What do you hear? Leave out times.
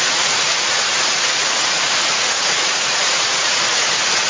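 Waterfall sound, a steady, even rush of falling water that is hissy and heavier in the highs than in the lows.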